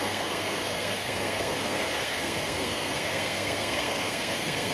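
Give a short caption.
Handheld hair dryer blowing steadily, a continuous rush of air.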